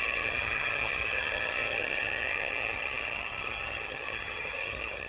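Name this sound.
model train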